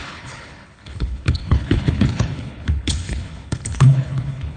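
Futsal ball kicks and bounces on a sports hall floor, ringing out in the big hall: a hard strike at the start with a long echo, a quick run of smaller thuds and knocks, then the loudest kick about four seconds in.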